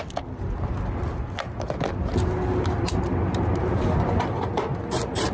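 Screws rattling in a plastic tub as a few are picked out, then a cordless drill-driver briefly running as it drives a screw through metal wall flashing, ending in a few clicks of its clutch.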